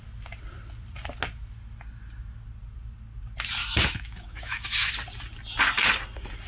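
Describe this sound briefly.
A paper picture book being handled and held open: page rustling with a few sharp clicks and knocks.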